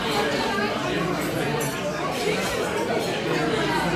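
Indistinct background chatter of several people talking at once, with no single voice standing out.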